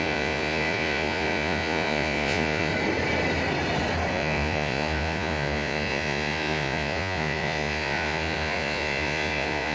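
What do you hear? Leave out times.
Empty flatcars of a long freight train rolling past: a steady rumble and rattle of steel wheels on rail. Thin, steady, high-pitched wheel squeal runs over it.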